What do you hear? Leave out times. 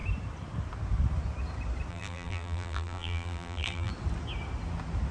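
Birds chirping in short, scattered calls, some rising, over a steady low rumble.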